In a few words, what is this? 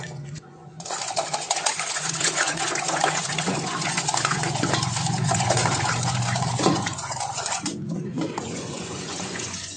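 ice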